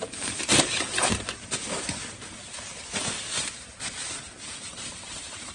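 Bubble wrap crinkling and rustling as a light is pulled out of its box and unwrapped by hand, with a few sharper crackles in the first couple of seconds and softer rustling after.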